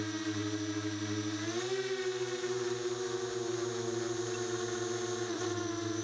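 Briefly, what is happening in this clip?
Brushless motors and 5-inch propellers of an FPV racing quadcopter (Brotherhobby Returner R5 motors, HQProp 5" props) whining, heard through the onboard camera's microphone.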